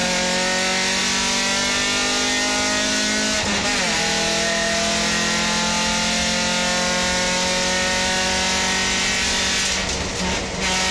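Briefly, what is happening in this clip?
Opel Kadett GSi's four-cylinder race engine heard from inside the cabin.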